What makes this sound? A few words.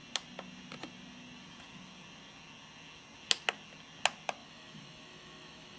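transmitter buttons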